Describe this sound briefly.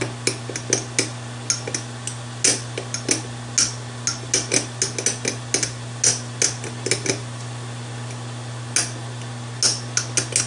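Small metal pen-shaped tool scratching and scraping over the motor flex contact pads on a hard drive's base casting, in many short, quick strokes, to clean the contacts. A steady low hum runs underneath.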